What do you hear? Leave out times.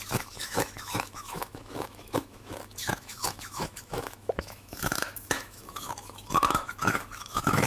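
Biting and chewing reshaped freezer frost and yellow-tinted ice: a dense run of crisp crunches.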